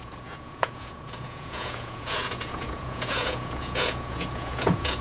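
Metal pliers and leather lace being worked on a baseball glove's web: two sharp clicks of the pliers early on, then several scratchy strokes of leather lace being pulled and rubbed against the glove leather.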